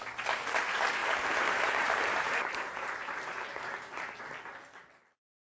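Audience applauding at the end of a lecture, fading and then cutting off abruptly about five seconds in.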